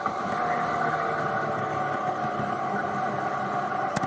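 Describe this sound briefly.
Triumph Tiger 800 XRT motorcycle's three-cylinder engine running steadily at cruising speed.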